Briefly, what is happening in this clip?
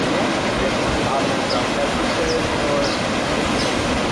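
Small waves breaking and washing on a sandy beach, a steady rush of surf.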